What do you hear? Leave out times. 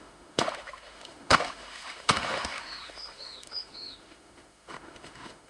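Sharp knocks and clinks of ice being broken up and lifted out of a hollowed-log water trough.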